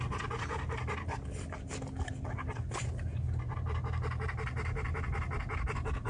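Rapid rhythmic panting close to the microphone, about four breaths a second, becoming steady about halfway through, over a low steady rumble.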